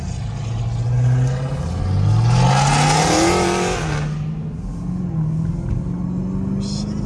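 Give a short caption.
In-cabin sound of a Chevrolet Camaro ZL1's supercharged 6.2-litre V8 driving in traffic.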